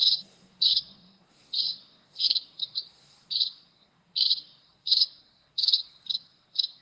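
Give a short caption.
Munia lure calls.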